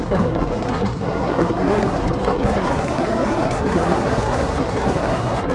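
Strong wind buffeting the microphone over the steady rolling noise of a freight train of enclosed autorack cars passing close by.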